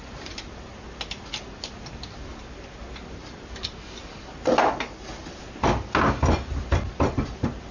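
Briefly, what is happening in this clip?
Metal hand tools and small parts clinking and knocking against the rotary hammer's metal housing and the metal workbench during reassembly. The sharp clicks are scattered.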